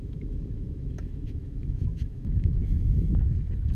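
Low wind rumble on the microphone of a small open boat, with water moving against the hull, growing louder about halfway through, and a few faint clicks.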